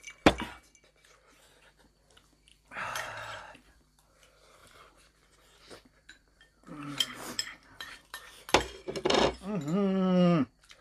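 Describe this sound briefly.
Cutlery and dishes clinking as people eat.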